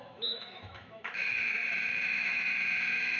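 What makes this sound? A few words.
scoreboard horn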